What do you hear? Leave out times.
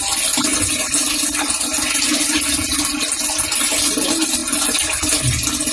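National NA-733H top-load washing machine filling: a steady stream of water pouring from the inlet into the tub of clothes.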